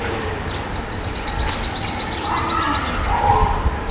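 Steady low ambient rumble with a bird singing a fast, high trill of many short repeated notes for about a second and a half, starting about half a second in.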